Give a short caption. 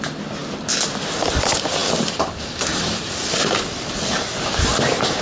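Footsteps scuffing and crunching over debris on a hard floor, with irregular clicks and knocks.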